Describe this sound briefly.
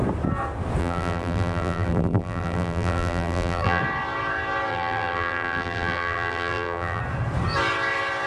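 A diesel locomotive's chime horn sounding one long, drawn-out blast over the rumble and clickety-clack of passing railcars.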